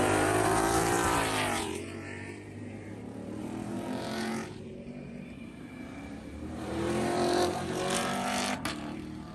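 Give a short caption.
Cars accelerating hard past one after another, engines revving loudly in separate passes.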